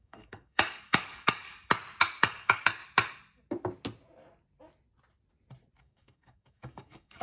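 A Honda ATC90 engine side cover being knocked loose after its screws are out: a quick run of about ten sharp knocks, roughly four a second, then a few lighter knocks and scattered small clicks as it comes free.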